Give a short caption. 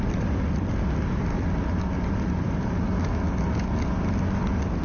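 A motorcycle being ridden at a steady road speed: the engine hums steadily under a loud, even rush of wind and road noise.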